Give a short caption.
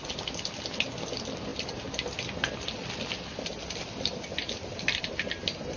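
Masala-coated fish pieces frying in hot oil in a steel kadai.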